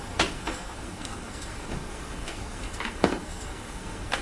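A few scattered sharp clicks, about four, from computer input at a desk, over a steady low hum.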